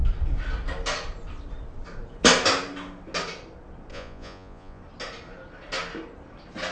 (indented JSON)
{
  "title": "stromboli, ginostra - water cisterne",
  "date": "2009-10-20 13:50:00",
  "description": "getting water from the cisterne in front of the house",
  "latitude": "38.79",
  "longitude": "15.19",
  "altitude": "94",
  "timezone": "Europe/Rome"
}